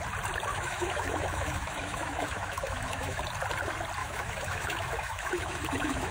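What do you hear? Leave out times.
A river flowing steadily, with a continuous rush of moving water.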